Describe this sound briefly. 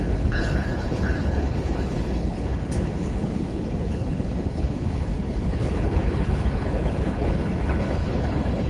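A distant train approaching with a slowly swelling rumble.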